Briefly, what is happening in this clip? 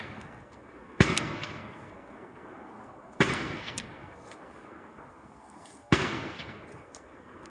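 Small clicks and handling rustle as a tactical bipod is fitted and adjusted on a rifle.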